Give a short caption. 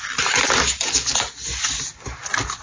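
Discbound planner pages of thick paper being pulled off their discs a few at a time: repeated snapping clicks and paper rustling.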